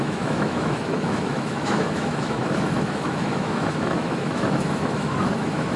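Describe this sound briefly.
Kashima Rinkai Railway 6000 series diesel railcar running, heard from inside the car: a steady engine drone and rolling rail noise with scattered light clicks from the track.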